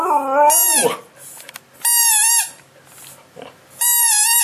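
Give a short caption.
A Siberian husky howls and yowls in answer to a spiky rubber squeaky toy being squeezed over and over.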